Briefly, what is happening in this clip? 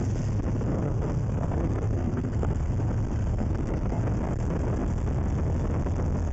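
Motorcycle riding at road speed, its engine a steady low drone under heavy wind noise on the camera microphone, loud throughout with no let-up.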